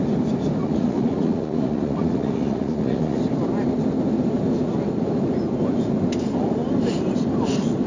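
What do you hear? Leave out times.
Steady jet-engine and airflow noise heard inside an airliner cabin during the climb after takeoff: a deep, even rumble that holds level throughout.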